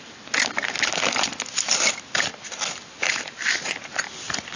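Hands handling shotgun-shell reloading gear: a run of irregular sharp clicks and rustles starting about half a second in.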